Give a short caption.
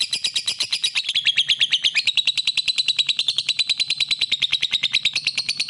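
Lovebird singing its long ngekek: a continuous, high-pitched chattering trill of very rapid notes run together, dipping briefly in strength a few times.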